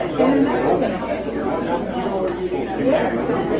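Indistinct chatter of several people talking at once in a large hall, as groups hold separate conversations.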